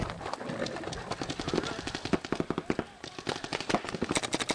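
Paintball markers firing rapid strings of sharp pops, at times about ten shots a second, with a short lull about three seconds in.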